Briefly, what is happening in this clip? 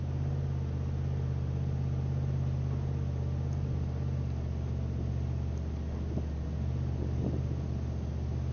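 Vehicle engine running steadily as it crawls up a steep, rocky dirt trail.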